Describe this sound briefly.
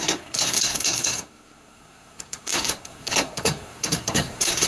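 1949 Remington portable manual typewriter being typed on.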